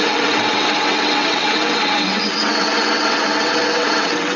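Metal lathe running, its cutting tool shaving the inside of a steel ring in a steady scraping hiss over the machine's hum, with a thin high squeal in the second half; it cuts off abruptly at the end.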